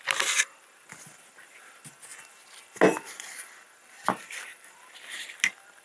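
Steel adjustable spade bit being handled and turned over, knocking against the work surface about five times; the loudest knock comes about two and a half seconds in. Near the end a screwdriver tip clicks against the bit's slotted screw.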